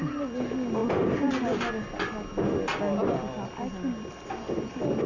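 Indistinct voices of people talking and calling out, with a loud sharp sound about half a second in.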